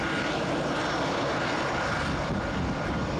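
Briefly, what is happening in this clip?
Airbus A319 jet engines running steadily on the ground, a loud, even rush with a faint whine.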